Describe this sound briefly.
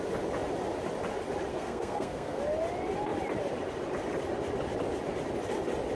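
Narrow-gauge train running at speed, heard from an open coach window.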